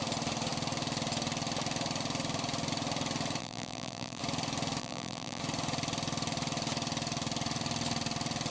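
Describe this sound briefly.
Engine of a vertical log splitter running steadily as it drives the splitting wedge.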